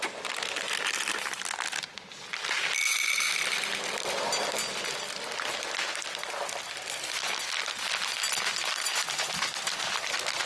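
Dry dog kibble poured from a paper bag into a stainless steel bowl, a dense run of small clicks and rattles as the pellets hit the steel and each other. The loudest moment is a ringing clatter about two and a half seconds in.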